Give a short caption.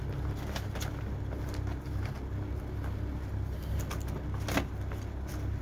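Papers and a plastic bag rustling and crinkling under a tabby cat as it moves about on a cluttered desk: a few short crinkles.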